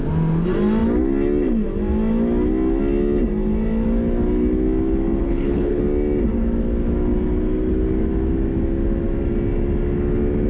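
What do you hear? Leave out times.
Porsche 918 Spyder's 4.6-litre V8 hybrid drivetrain at full throttle, heard from inside the cabin.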